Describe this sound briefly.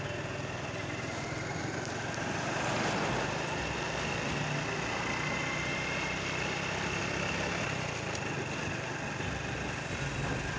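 Motor scooter riding along a road: its engine hums steadily under wind and road noise. A few brief louder swells come from passing traffic or bumps.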